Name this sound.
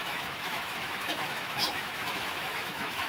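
background noise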